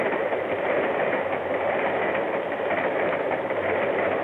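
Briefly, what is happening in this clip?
Steady running noise of a moving train as heard inside a railroad car, on an early film soundtrack.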